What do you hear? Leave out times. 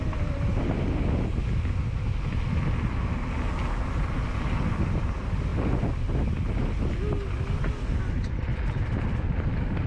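Wind buffeting an action camera's microphone as an electric mountain bike rolls along a dirt trail, with the rumble of the tyres on the dirt and a few small knocks from the bike.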